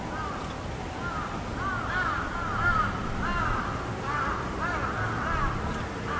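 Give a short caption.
Crows cawing repeatedly, many short calls in loose overlapping runs.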